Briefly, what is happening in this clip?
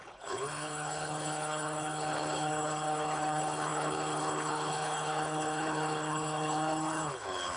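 Brushless electric motor of an RC model boat whining steadily with several pitched tones.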